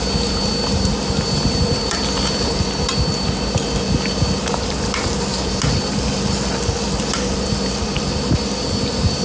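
Stockpot of broth boiling with a whole chicken in it: a steady bubbling hiss, with sharp clicks now and then.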